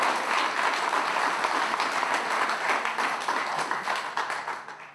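Crowd applauding, a dense patter of claps that fades away near the end.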